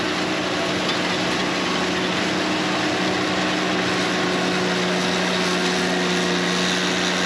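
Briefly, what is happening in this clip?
MacDon self-propelled windrower running steadily as it passes close by cutting rye, its diesel engine giving a steady drone. It gets a little louder as it draws nearest.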